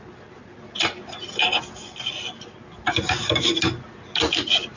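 Light clicks and taps of wooden dowels and a metal binder clip as a woven band is handled and fitted back between the dowels: one about a second in, then a run of them in the second half.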